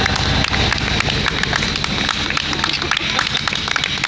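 Scattered hand clapping, several sharp irregular claps a second, over a steady low rumble.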